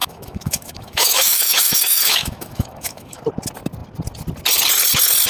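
A corded power cutting tool cutting through 14-gauge welded wire mesh in three loud bursts: one ending just after the start, one about one and a half seconds in, and one from about four and a half seconds in. Short clicks and clinks of wire come between the cuts.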